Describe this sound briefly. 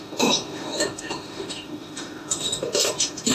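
Metal forks clinking and scraping against bowls of spaghetti as two children eat fast: a string of irregular short clicks.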